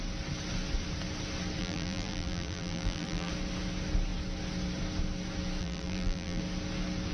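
Steady loud static hiss with a low, steady hum underneath, the noise of a lost radio transmission after the signal has dropped.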